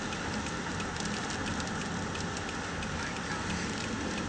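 Strong storm wind rushing and buffeting, with a steady low rumble and scattered light ticks: the winds close to a violent tornado.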